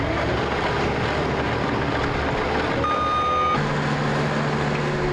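Diesel engines of a skid steer and an asphalt paver running loudly and steadily. A single backup-alarm beep sounds about three seconds in, lasting just under a second.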